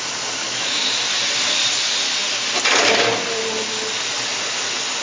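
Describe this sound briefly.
Steady hiss of an industrial dough-handling machine running, its red roller conveyor turning.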